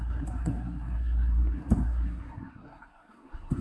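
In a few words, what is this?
keyboard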